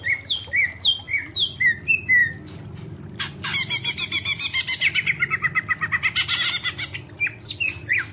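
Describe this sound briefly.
Cucak ijo (green leafbird) singing: bursts of very fast rattling trills alternate with runs of quick, separate whistled notes, over a faint low hum.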